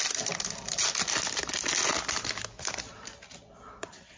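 A foil Yu-Gi-Oh booster pack wrapper being torn open, a run of rapid crackling rips that stops about three seconds in.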